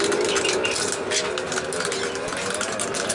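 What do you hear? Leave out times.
Steel trowel scraping and tapping wet mortar against bricks and the rim of a stainless-steel washing-machine drum: a quick, irregular run of small scrapes and clicks.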